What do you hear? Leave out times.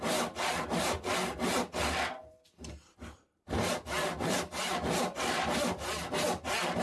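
Handsaw cutting through an old reclaimed wooden board, steel teeth rasping in quick, even back-and-forth strokes.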